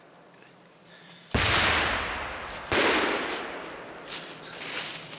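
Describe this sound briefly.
Automatic gunfire from blank-firing weapons in a forest battle.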